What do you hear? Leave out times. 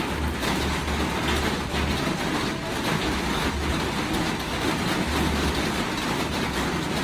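Steady rain falling, an even hiss with no break.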